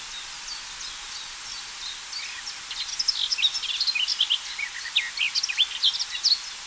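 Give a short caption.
Garden warbler singing.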